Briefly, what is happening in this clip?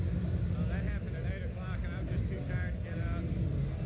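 Loud outdoor street din: a heavy, steady low rumble with voices coming and going over it.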